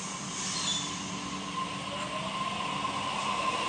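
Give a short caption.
Sydney Trains Waratah electric train at the platform.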